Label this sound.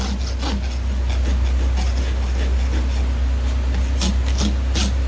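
farrier tools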